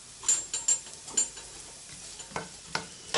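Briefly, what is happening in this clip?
Black plastic slotted spatula stirring chopped onion in oil in a non-stick frying pan, making faint, irregular light clicks and scrapes against the pan, about a dozen of them.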